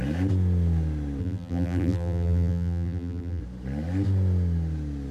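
Mazda 3 Turbo's turbocharged four-cylinder heard at its Corksport cat-back exhaust, blipped three times from idle. Each rev rises quickly and falls back to idle over about a second and a half, about two seconds apart.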